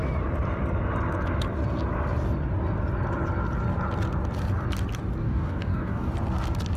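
Steady low outdoor rumble with scattered small clicks and crackles.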